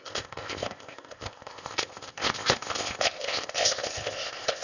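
Clear plastic blister tray crackling and clicking as it is handled and flexed, a quick irregular run of sharp clicks and crinkles.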